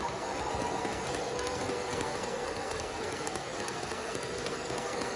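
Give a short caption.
Model train running past: hopper cars rolling along the track with a steady rumble and clatter of wheels on rails.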